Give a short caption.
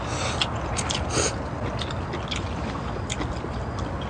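Eating sounds of a mukbang: chopsticks and spoons clicking against bowls, plates and the pot, with chewing and short slurps over a steady background hiss.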